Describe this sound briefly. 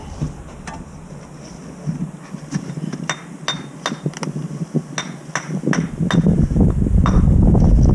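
Steel brick trowel tapping bricks down into their mortar bed.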